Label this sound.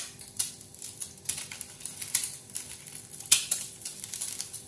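frying egg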